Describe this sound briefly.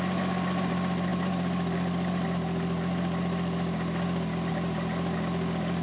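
Snowmobile engine starting.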